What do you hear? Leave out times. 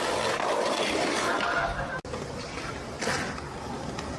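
Skateboard wheels rolling loudly on concrete.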